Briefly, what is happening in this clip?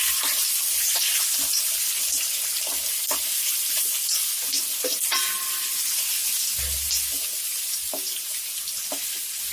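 Sliced onions frying in hot oil in a metal kadhai, a faint steady sizzle, with scattered short taps and scrapes of a wooden spatula stirring them against the pan.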